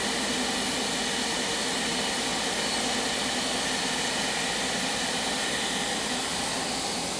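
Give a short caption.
Steady hum and whir of a JR Kyushu 305 series subway train's air conditioning and onboard equipment while the train stands at a station.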